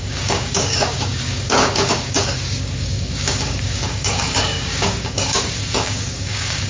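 Steel spatula scraping and knocking against a non-stick kadai at irregular intervals as dry, crumbly besan-coated capsicum is stirred and turned, over a light sizzle of the oil.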